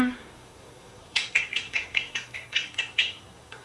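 A woman's short closed-mouth "mmm" hum, then about a dozen quick short clicks in a run of about two seconds.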